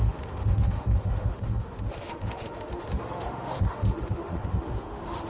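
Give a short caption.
Motorcycle running at riding speed along a rough, patched lane.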